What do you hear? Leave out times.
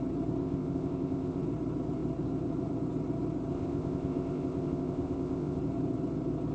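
Steady low hum of an idling car, heard from inside the cabin.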